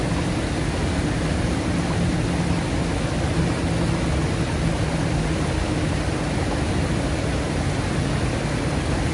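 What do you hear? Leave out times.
Steady rushing noise of a flowing river, heaviest in the low end and even in level throughout.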